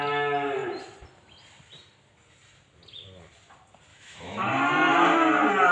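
Five-month-old cream-coloured calves mooing: one long moo ends about half a second in, and another starts about four seconds in.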